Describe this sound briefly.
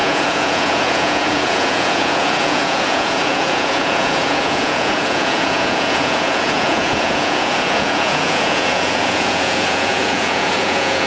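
Diesel engine and hydraulics of a SUNTON SE200 amphibious pontoon-track excavator running steadily as the machine swings and works its boom.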